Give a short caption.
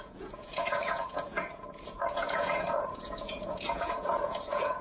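Glass marbles rolling and clacking down a wooden HABA zigzag marble slope.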